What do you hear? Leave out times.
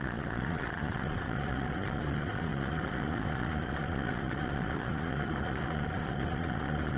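Motorcycle riding at highway speed: a steady, loud rush of wind, engine and tyre noise.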